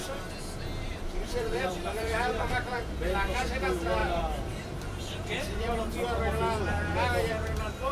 Santa Cruz de Tenerife, Anaga mountains - bus into Anaga Mountains
on a bus traveling into the Anaga Mountains. The passengers and the driver got into a very intense conversation, as every day I assume. (sony d50)